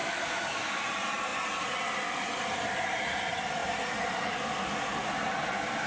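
LNER A4 Pacific steam locomotive No. 60007 and its tender passing slowly at close range: a steady, even rushing noise with no clear exhaust beat.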